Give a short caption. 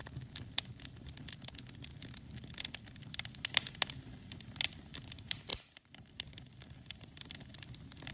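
Split logs burning in a fireplace: frequent sharp crackles and pops over a steady low rumble of flame.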